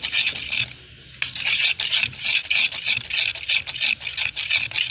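Plastic spoon stirring and scraping a wet mix of broken instant noodles and ground spices around a plastic bowl in quick, repeated strokes. The stirring stops briefly about a second in and picks up again with a sharp click.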